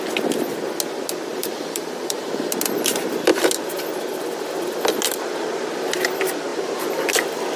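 Light scattered clicks and scrapes of loose Petrobond sand being worked and brushed off the top of a steel moulding flask, over a steady low hum.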